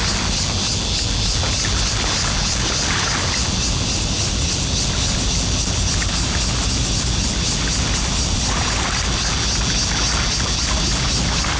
Sec., Chengtai Rd., Wugu Dist., New Taipei City - Tide of sound
Tide of sound
Zoom H4n+ Rode NT4
Wugu District, New Taipei City, Taiwan, 6 July 2012, ~19:00